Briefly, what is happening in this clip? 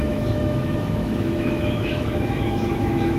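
Alstom metro train heard from inside the passenger car as it pulls out of an underground station: a steady low rumble of wheels on rail with faint whining tones from the drive.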